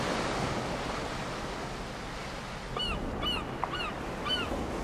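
Sea surf washing steadily, fading in at the start, with a bird calling in short repeated cries, about six of them in the second half.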